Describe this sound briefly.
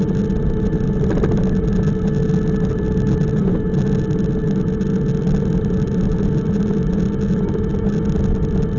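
Steady running noise of the moving bike carrying the camera: a continuous hum with low road rumble, unchanging throughout.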